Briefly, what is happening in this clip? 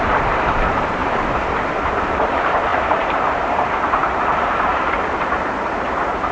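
Passenger coaches of a steam-hauled train rolling past on the rails: a steady rush of wheels on track with light clicks.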